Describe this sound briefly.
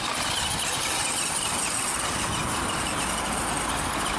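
Radio-controlled ECX 2WD electric stadium truck driving on grass, its electric motor and gears giving a high whine that climbs as it takes off and rises and falls with its speed.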